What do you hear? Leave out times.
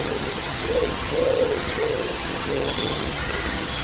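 Birds calling outdoors.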